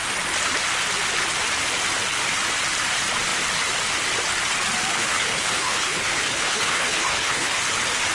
Vokiečių g., Vilnius, Lithuania - A Fountain
A fountain in the middle of Vokiečių street, Vilnius. Through the constant noise of the fountain, chatter of a group of people and other noises can be heard nearby. Recorded with ZOOM H5.